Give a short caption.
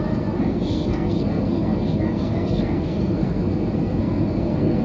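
Steady, loud cabin drone inside an Airbus A320 in flight: engine and airflow noise, strongest in the low end.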